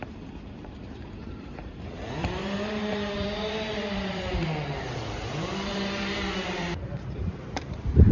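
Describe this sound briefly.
A siren wailing in one slow rise and fall over street traffic.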